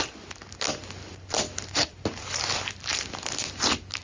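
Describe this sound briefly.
Hands squeezing, pressing and stretching a large mass of glossy slime, giving irregular sticky clicks, pops and crackles.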